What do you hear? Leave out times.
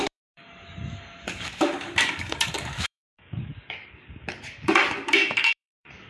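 Run-up footsteps and the delivery stride on a concrete floor, with a hard cricket ball bouncing and knocking against plastic stumps, as clusters of sharp knocks and scuffs. It comes in three short takes, each cut off abruptly into silence.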